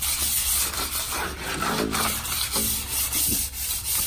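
Sandpaper rubbed by hand over a six-inch PVC pipe in repeated back-and-forth strokes, scuffing the plastic surface so that spray paint will stick.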